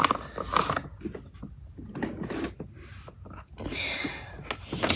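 Crinkly plastic cookie bag rustling as it is handled and a cookie is taken out, in a few short spells, the longest about four seconds in.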